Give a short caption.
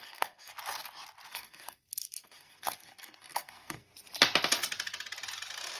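Paper envelopes and banknotes rustling and crinkling as they are handled.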